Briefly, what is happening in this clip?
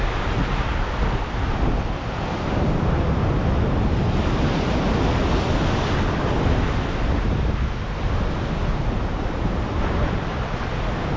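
Rough inlet surf churning and breaking around the pier's pilings, a continuous rushing of whitewater that swells and eases, with gusty wind buffeting the microphone as a low rumble.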